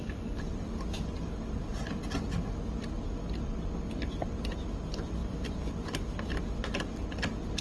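Scattered light clicks and taps of fingers fitting a small screw by hand into the metal amplifier back plate of a Paradigm PDR-8 subwoofer.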